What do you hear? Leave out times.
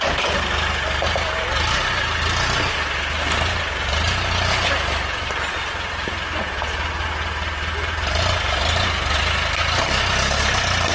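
Land Rover Defender's engine running at low revs as it crawls over a rocky track, with occasional sharp knocks and clatters of rocks under the tyres and chassis.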